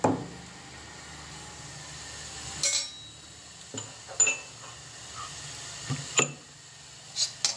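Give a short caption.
Steel spoon stirring roasted rice flour and country sugar in a stainless steel bowl. It clinks against the bowl a few separate times.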